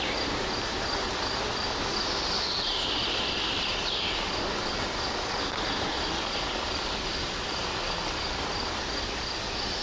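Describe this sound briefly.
Forest ambience.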